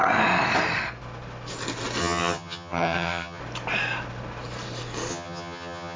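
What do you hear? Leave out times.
A person slurping ramen noodles.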